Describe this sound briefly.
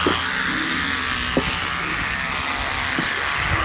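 Steady low buzz like a small motor running somewhere off, with a few faint brief clicks.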